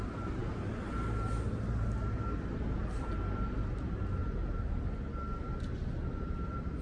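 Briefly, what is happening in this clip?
Montreal metro train running in the station.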